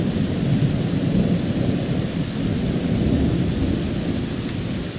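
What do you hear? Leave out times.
Long rolling thunder over steady rain.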